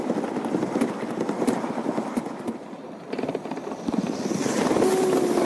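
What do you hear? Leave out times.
Gauge 1 model train running past close by on the track: a rolling rumble with rapid clicks from the wheels.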